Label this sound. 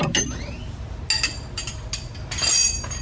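ratchet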